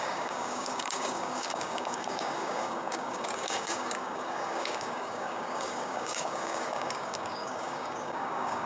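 Scattered sharp clicks and taps from handling a cardboard model-aircraft box and its plastic display tray, over a faint steady hiss.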